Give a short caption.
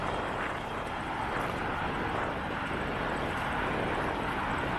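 Road traffic heard from a moving bicycle: car engines and tyres on the road alongside.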